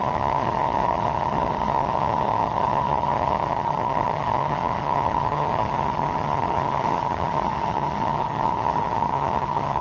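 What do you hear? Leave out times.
Kawasaki–CRRC Sifang C151B metro train running, heard from inside the carriage: a steady rumble with a strong whine.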